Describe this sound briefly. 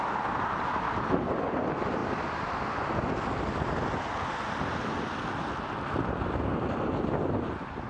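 Steady wind rush on the microphone of a camera on a moving bicycle, mixed with the noise of car traffic on a wet road.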